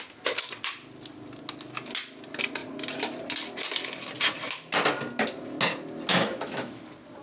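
Plastic bottle of partly frozen cola crackling and clicking sharply and irregularly as it is gripped and handled, in clusters at the start and again later on.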